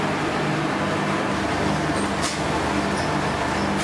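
Machinery running steadily, its low hum stepping back and forth between two pitches. There is a sharp clack about halfway through and another near the end.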